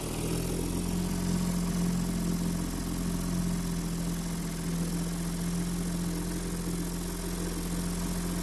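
1940 Johnson MD-15 2½ hp two-stroke outboard motor running steadily at a low, even speed.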